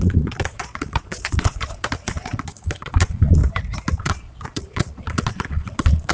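Several basketballs being dribbled at once on an outdoor asphalt court: many overlapping bounces in an uneven patter, several a second.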